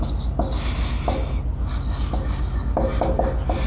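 Dry-erase marker squeaking and scratching on a whiteboard as letters are written in short, quick strokes. A steady low hum lies underneath.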